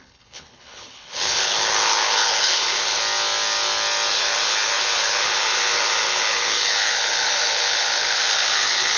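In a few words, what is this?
hair clippers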